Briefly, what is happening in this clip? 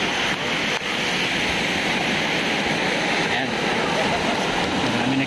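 Steady rush of breaking ocean surf mixed with sea wind buffeting the microphone, loud and even throughout.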